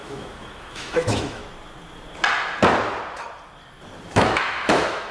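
Wooden practice swords (bokken) striking each other: about half a dozen sharp wooden knocks, some in quick pairs, each with a short echo off the hall.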